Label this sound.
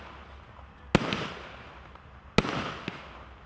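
fireworks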